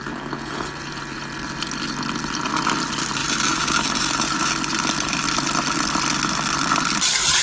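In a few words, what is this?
water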